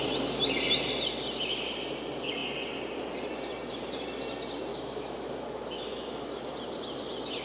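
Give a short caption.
Ambient soundscape of repeated bird-like chirps and trills over a steady wash of noise, swelling and easing in clusters.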